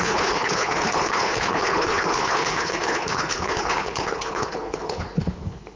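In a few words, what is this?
applause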